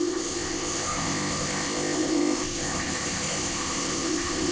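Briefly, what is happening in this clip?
Chevrolet Nova race car's engine revving up under hard acceleration, its pitch climbing steadily.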